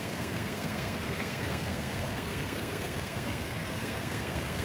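Steady rain falling together with the even rush of muddy floodwater flowing over a stony riverbed, a constant hiss.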